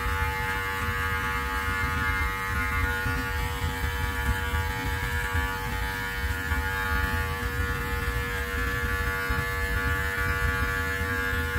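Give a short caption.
Electric beard clippers running with a steady, even hum as they trim stray flyaway hairs from a long beard.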